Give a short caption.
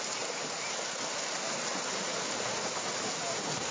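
Piranhas in a feeding frenzy, thrashing at the surface and churning the water into a steady, dense splashing.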